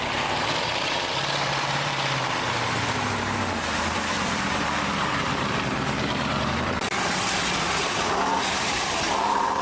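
Heavy trial trucks' diesel engines running hard under load as they plough through deep mud, the engine pitch stepping up and down as they rev. The sound changes about six and a half seconds in as a second truck takes over.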